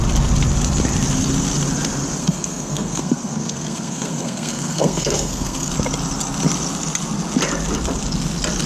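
Chicken leg quarters sizzling steadily on a hot grill grate, with a few light clicks of metal tongs against the grate.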